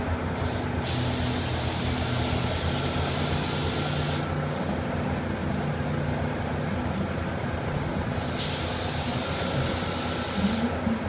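Graco G15 air-assisted airless spray gun hissing as it sprays lacquer, in two trigger pulls of about three seconds each. Between and under them, a steady hum from the paint pump and small air compressor.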